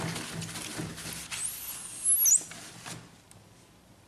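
A damp tissue is rubbed back and forth over a laser printer's transfer belt, making a rubbing swish with a few high squeaks in the middle. It stops about three seconds in.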